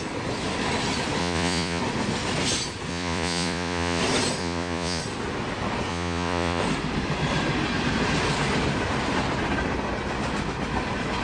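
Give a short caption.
Freight cars of a CSX freight train rolling past, a steady rumble and clatter of steel wheels on rail.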